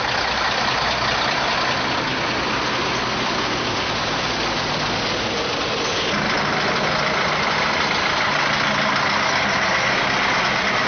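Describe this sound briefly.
Vintage Scania diesel lorries driving past one after another, engines running steadily with tyre noise on the road.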